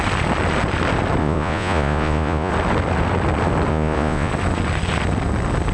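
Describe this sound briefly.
DJI F550 hexacopter's six electric motors and propellers running in flight, heard from the onboard camera: a steady hum under heavy wind noise on the microphone.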